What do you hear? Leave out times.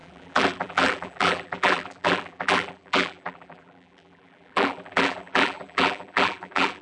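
Claw hammer striking the wooden frame of a kitchen base cabinet being demolished.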